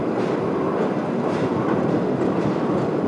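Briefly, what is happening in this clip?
Tees Transporter Bridge in motion, its gondola hung from a trolley that runs on rails along the top span.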